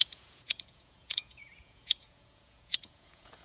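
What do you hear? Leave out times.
Lighter igniters being clicked over and over without catching, worn-out lighters that won't light.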